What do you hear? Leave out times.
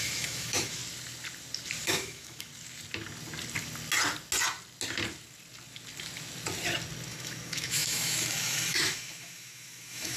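Thin pork slices frying in hot oil in a metal wok, sizzling, while a metal spoon stirs them and scrapes and clinks against the pan in irregular sharp taps.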